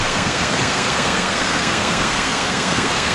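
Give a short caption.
Steady rushing of a waterfall cascading over rocks.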